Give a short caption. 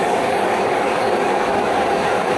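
Soviet 1616 screw-cutting lathe running steadily under load, its tool cutting into a chuck backplate blank as the disc spins.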